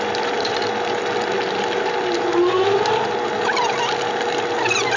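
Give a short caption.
Pot of pork back-bone stew simmering, with scattered small bubbling pops while a ladle stirs it, over a steady hum.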